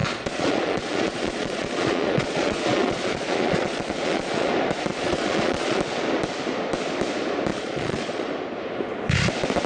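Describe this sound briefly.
Professional aerial fireworks display: a rapid, unbroken run of pops and bangs from shells launching and bursting.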